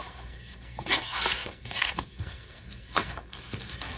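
Paper rustling and sliding as stiff card-stock score pads and tally cards are handled and shuffled together, in a few irregular brushes and flicks.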